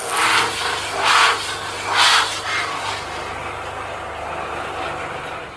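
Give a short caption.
Electric arc welding on a steel wheelbarrow frame: a steady crackling hiss over a low hum.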